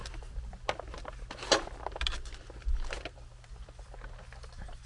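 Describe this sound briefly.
Scattered clicks, taps and small knocks of hand work inside a sheet-metal furnace cabinet: screws and small metal parts being picked up and handled while a hot surface igniter is fitted.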